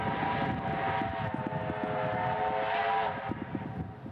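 Steam whistle of Victorian Railways J class locomotive J549, blown long and steady as the train approaches. It cuts off about three seconds in, after a brief lift in pitch, over a quick rhythmic beat from the working engine.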